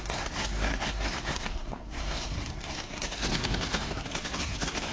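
Thin plastic packet crinkling in the hand as kasuri methi (dried fenugreek leaves) is crushed and sprinkled out of it, an irregular crackling.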